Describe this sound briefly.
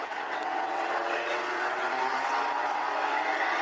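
Engines of a field of Bumblebee-class race cars running together as they circle the track: a steady drone of several overlapping engine tones that grows slightly louder.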